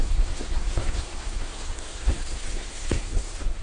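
Water trickling, with a few soft, irregular knocks and a low rumble underneath.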